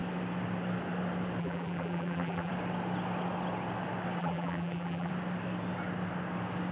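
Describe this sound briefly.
A steady low mechanical hum over a constant background rush, unchanging throughout.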